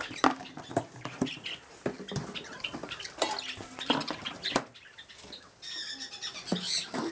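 Plastic feed-container lids and bowls being handled: a run of light clicks, knocks and scrapes, with caged birds squawking and chirping now and then.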